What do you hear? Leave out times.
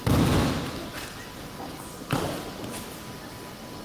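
Aikido partners hitting the tatami as they take breakfalls from throws.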